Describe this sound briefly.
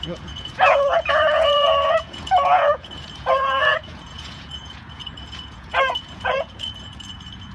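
Beagles baying while running a rabbit, in separate groups of short calls.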